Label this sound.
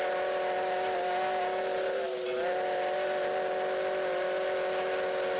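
steam locomotive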